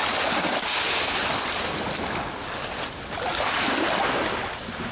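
Small sea waves washing onto the shore, the wash swelling about half a second in and again near four seconds.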